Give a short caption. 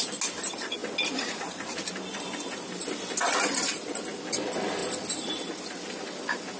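Soaked toor dal tipped from a metal bowl into an aluminium pressure cooker onto soaked rice: wet grains sliding and pattering into the pot, with clinks and knocks of metal on metal.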